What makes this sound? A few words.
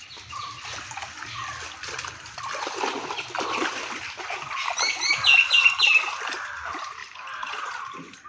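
water splashing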